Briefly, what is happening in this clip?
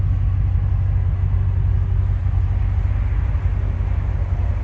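Ram 5500's 6.4-liter Hemi V8 idling with a steady low rumble.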